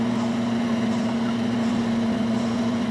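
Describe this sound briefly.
Bandsaw running with a steady motor hum while its narrow blade cuts teeth into a small gear blank, with several brief higher-pitched rasps as the blade bites.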